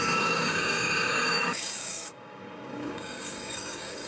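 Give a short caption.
Steel knife blade, forged from truck leaf-spring steel, being ground against a spinning grinding wheel.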